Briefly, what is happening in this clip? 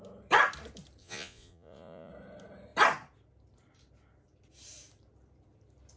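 Pekingese growling at being prodded in its bed, each growl breaking into a sharp, loud bark.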